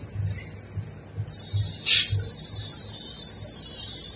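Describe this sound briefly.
Stick (shielded metal arc) welding on steel pipe.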